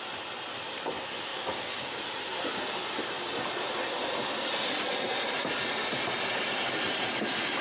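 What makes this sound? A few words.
steam locomotive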